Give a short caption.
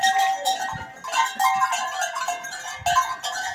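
Young goats bleating: many short, high calls overlapping one after another.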